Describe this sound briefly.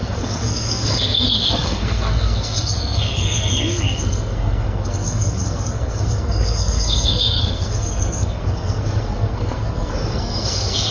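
Wild birds chirping in short repeated phrases over a steady low background hum.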